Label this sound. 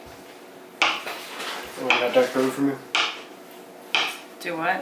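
knife chopping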